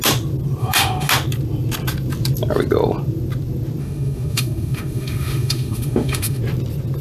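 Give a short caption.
Plastic snap clips of a Lenovo ThinkPad T15's bottom cover clicking loose as a plastic pry tool is worked along the edge.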